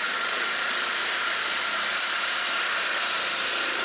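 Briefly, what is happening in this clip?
Milwaukee cordless reciprocating saw cutting through a metal tube tire mount clamped in a vise.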